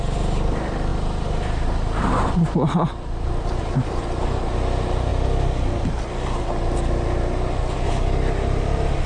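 A KTM Adventure motorcycle's engine running steadily as it climbs a rough gravel mountain road. A brief voice cuts in between about one and a half and two and a half seconds in.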